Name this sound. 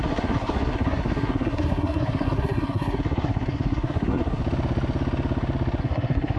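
dirt bike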